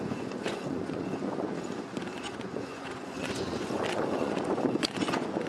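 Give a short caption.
Bicycle riding on a paved path: steady wind noise on the microphone with the rumble of tyres on the pavement, and a few sharp clicks and rattles from the bike.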